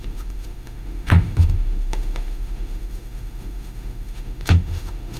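Stack of baseball trading cards being thumbed through by hand, card after card flicked over with faint ticks. A sharp click comes about a second in, and two more near the end.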